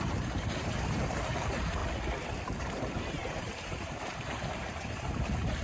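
Small wind-driven waves splashing and washing against shoreline rocks, with gusty wind buffeting the microphone as a low rumble. The gusts ease a little about two-thirds of the way through.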